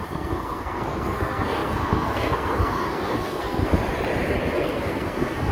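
Street traffic, with a car passing that swells and fades through the middle, over wind rumbling on the phone's microphone.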